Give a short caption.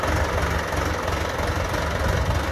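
John Deere 2030's four-cylinder diesel engine running as the tractor drives off, its sound growing gradually fainter as it pulls away.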